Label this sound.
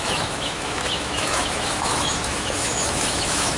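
birds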